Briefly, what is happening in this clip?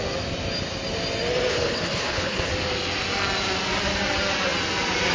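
DJI F450 quadcopter's four propellers and motors buzzing in flight, several tones wavering up and down in pitch as the throttle is corrected.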